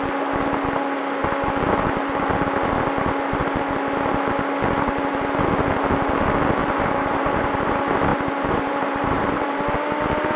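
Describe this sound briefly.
Onboard audio of a HobbyZone SuperCub's Turnigy XP 3536 brushless electric motor and propeller running in flight, a steady whine over the rush of wind on the plane's microphone.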